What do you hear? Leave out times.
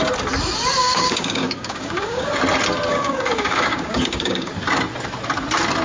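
Forklift at work: its motor whine rises and falls in pitch several times, with sharp clunks and rattles from the mast and forks.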